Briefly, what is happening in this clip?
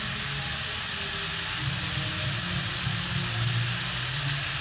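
Minced pork and wood ear mushrooms sizzling in a metal wok as a metal spatula stirs them.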